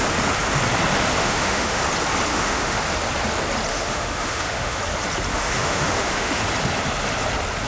Soundscapes > Nature
Sea waves crashing rocks calm, distant seagull
rocks, sea, seashore, water, waves